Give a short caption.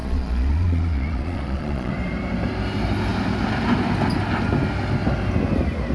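Heavy diesel construction machinery at work: engines running and revving up and down, with a few sharp knocks and, at times, a run of short, evenly spaced beeps.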